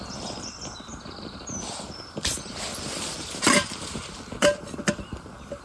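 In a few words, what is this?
knock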